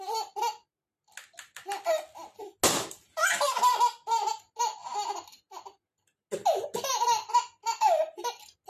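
A woman and a small child laughing in bursts, with a rubber balloon bursting sharply between her teeth about two and a half seconds in.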